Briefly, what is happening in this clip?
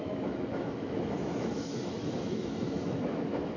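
A JR West 227 series electric multiple unit accelerating away from the platform. Its Toyo Denki IGBT VVVF inverter traction motors whine.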